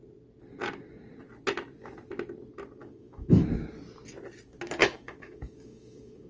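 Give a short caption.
Scattered light clicks and taps of small metal padlock parts being handled and set down on a plastic pin tray.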